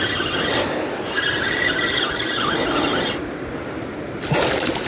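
Spinning reel being cranked to retrieve a lure: a faint gritty whirr and squeak of the reel turning and line winding on, with louder scraping and clicking near the end.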